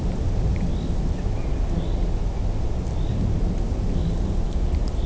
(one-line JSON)
{"title": "Unnamed Road, Black lake - Blak lake", "date": "2019-06-10 13:11:00", "description": "very quiet ambience at the Black lake. (roland r-07)", "latitude": "54.72", "longitude": "17.66", "timezone": "GMT+1"}